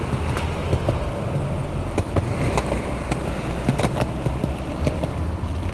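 Skateboard rolling on a concrete sidewalk: a low, steady wheel rumble, with sharp clacks at irregular moments as the wheels cross cracks and seams.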